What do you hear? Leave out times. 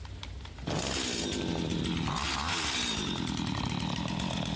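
Stihl FS85 two-stroke trimmer engine driving a hedge trimmer attachment.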